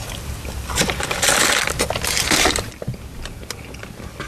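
Paper fast-food packaging crinkling and rustling in a cluster of short bursts lasting about two seconds, starting about a second in, as a fries packet is set down and a burger's paper wrapper is handled.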